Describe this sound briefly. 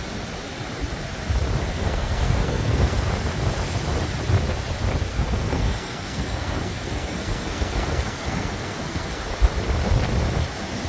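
Surf washing onto a rocky shore, with wind buffeting the microphone in gusts.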